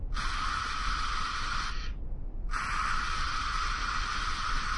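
Steady spray-like hiss of a VR sculpting program's tool sound as clay is laid on with the sculpting tool. It cuts out sharply twice, once just after it starts and once for under a second near the middle.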